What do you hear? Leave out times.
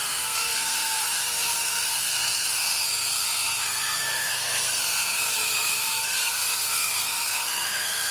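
Makita HS009G 40V 235 mm cordless circular saw ripping lengthwise through 45 mm pine at full cutting depth: a steady motor whine over the hiss of the blade in the wood, its pitch wavering slightly as the load changes.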